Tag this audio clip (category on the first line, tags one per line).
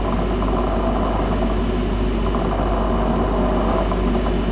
Sound effects > Other mechanisms, engines, machines
Machine
low-frequency
Working
refrigerator